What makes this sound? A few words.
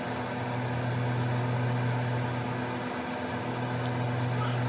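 hum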